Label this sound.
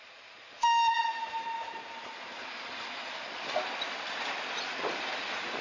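electric locomotive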